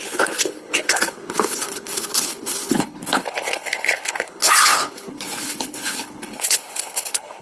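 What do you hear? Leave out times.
Unboxing handling noise: cardboard packaging rustling and tearing, with many sharp clicks and knocks as a DeWalt DWE575 circular saw and its parts are handled and set down on a board.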